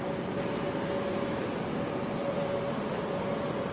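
Many small garden tractor engines running together in a steady mechanical drone, with one steady whining tone over it.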